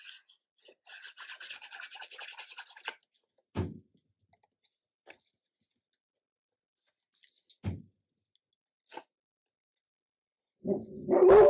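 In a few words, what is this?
dog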